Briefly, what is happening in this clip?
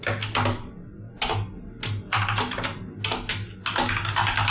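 Computer keyboard typing in short, irregular bursts of keystrokes separated by brief pauses.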